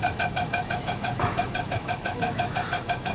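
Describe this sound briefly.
1946 Careast toy live steam engine running fast and steady under steam.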